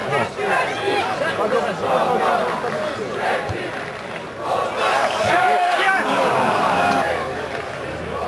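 Several men shouting and calling out over one another at an amateur football match, loudest about five and a half to six and a half seconds in.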